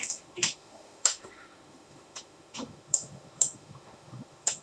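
Computer mouse clicking: a series of sharp, irregularly spaced clicks while spline vertices are selected and moved in 3D modelling software.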